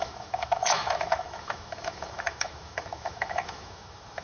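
Irregular small clicks and ticks of a Phillips screwdriver turning a small screw into a black plastic mount, with a sharper click about a second in.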